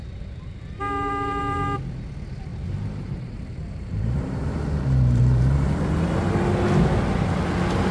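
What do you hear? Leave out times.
Off-road vehicle engine revving up and falling back again and again, its pitch rising and dropping repeatedly.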